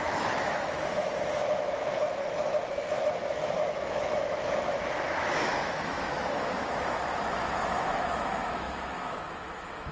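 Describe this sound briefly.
The Midland Pullman, an HST set with Class 43 power cars, running through a station at speed: a loud, steady rush of engine and wheels.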